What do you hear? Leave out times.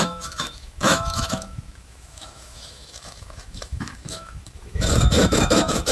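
Hand saw cutting through grey plastic electrical conduit. It starts with a few short, tentative strokes.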